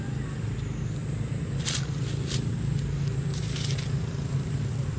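A steady low mechanical hum throughout, with short crackles of dry leaves about two seconds in and again near four seconds.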